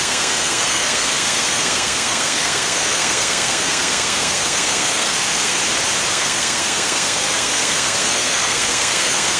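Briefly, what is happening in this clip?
Steady, loud rush of airflow over a camera mounted on an aircraft wing in flight, an even hiss with no change throughout.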